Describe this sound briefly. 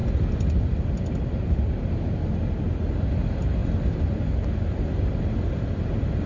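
Car driving along a road, a steady low rumble of engine and tyres.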